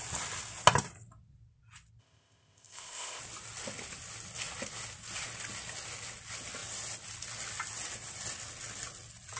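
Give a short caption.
Plastic-gloved hands mixing a chopped spice mixture in a stainless steel bowl and rubbing it over a raw whole chicken: soft crinkling and squishing with small taps.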